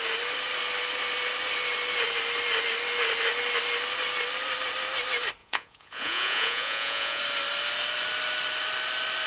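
Power drill running a thread tap into a hole in a 3D-printed PLA part, its motor whining steadily. About five seconds in it stops with a click, then spins up again, its pitch rising and settling slightly higher than before.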